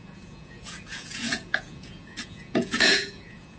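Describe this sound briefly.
Kitchen knife striking a glass plate while slicing watermelon into chunks.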